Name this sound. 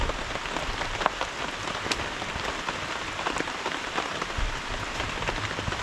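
rain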